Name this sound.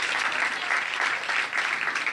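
audience applause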